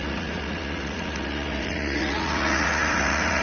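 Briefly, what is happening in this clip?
Fire truck engine and water pump running steadily, with a siren wailing faintly in the background.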